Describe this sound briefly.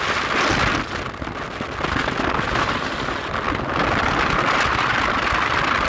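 Wind rushing over the microphone of a motorcycle moving at speed, with the bike's road noise underneath.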